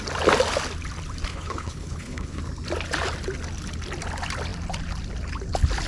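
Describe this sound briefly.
Hooked redfish thrashing and splashing at the surface of shallow water as it is fought and grabbed by hand, with wind rumbling on the microphone.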